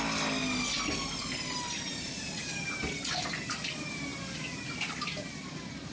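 Tap water running into a kitchen sink while grapes are rinsed in a plastic colander, with a few light knocks of the colander. Near the start, an electric juicer's falling whine dies away as its motor spins down.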